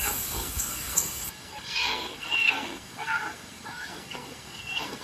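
Young hornbills calling: a scatter of short, irregular calls, some of them brief high squeaks.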